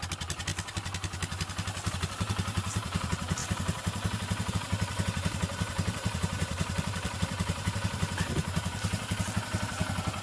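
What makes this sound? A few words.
ATV engine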